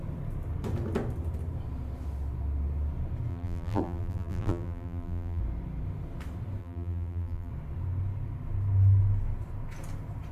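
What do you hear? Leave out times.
Unboxing handling sounds: cardboard box parts and a paper documentation sleeve rustling, sliding and tapping on a desk, with scattered short clicks over a low background rumble.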